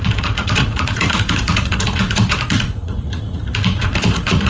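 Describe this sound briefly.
Steady typing on a Royal Kludge G87 mechanical keyboard with red, non-clicky switches, close-miked.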